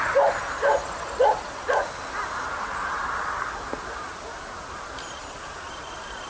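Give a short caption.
A dog barking repeatedly in short barks over a steady rushing background noise that swells and fades.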